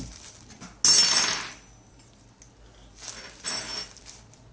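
Miniature brass kitchen tongs clinking as they are handled: one sharp metallic clink about a second in that rings briefly, then two lighter clinks a little past the middle.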